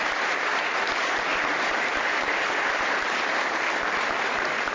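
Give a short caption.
Audience applause: a few first claps.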